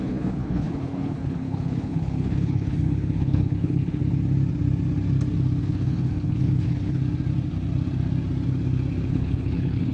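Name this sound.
motorcycle engine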